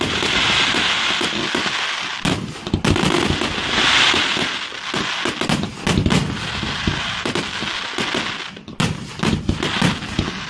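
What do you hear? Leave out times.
Fireworks display: aerial shells bursting in a rapid, irregular string of sharp bangs.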